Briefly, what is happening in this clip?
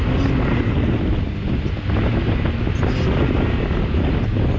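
Can-Am X3 XRC Turbo side-by-side's turbocharged three-cylinder engine running under load, its pitch rising and falling as the throttle changes, with heavy wind noise on the microphone.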